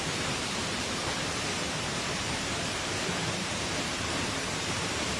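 A 54-metre free-falling waterfall: the steady, even rush of water falling and splashing, heard from behind the fall.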